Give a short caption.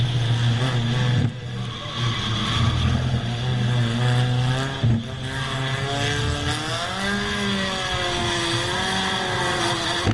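Race car engines revving and easing off over and over, their pitch rising and falling, under a steady rush of wind and road noise.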